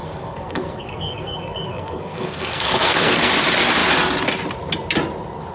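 A load of boiled crawfish sliding out of the cooker's tipped basket down a steel chute into an ice chest: a rushing pour that swells about halfway through and dies away over about two seconds, followed by a few sharp knocks.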